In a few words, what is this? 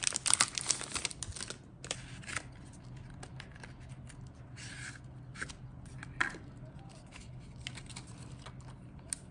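plastic wrapper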